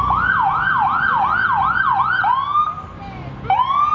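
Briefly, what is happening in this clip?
Sirens on passing fire department vehicles: a few single rising whoops.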